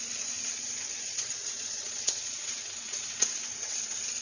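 Meat and vegetables frying in butter and olive oil in a pan, sizzling steadily, with a few sharp clicks.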